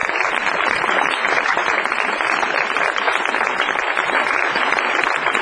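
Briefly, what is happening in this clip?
Large audience applauding steadily, a dense sound of many hands clapping.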